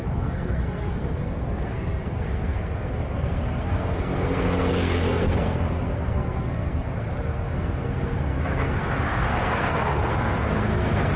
Erchong Floodway, Sanzhong District, New Taipei City - Traffic noise
Traffic noise, Remote control car, Zoom H4n+Rode NT4
12 February 2012, 16:46